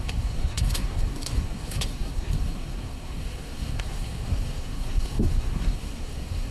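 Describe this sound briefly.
Stick (MMA) welding arc from a 3.2 mm 6013 rod on a WS-250 inverter welder, crackling and sizzling over a low rumble. The display is set to 125 A, but the owner reckons it is really delivering about 85–90 A.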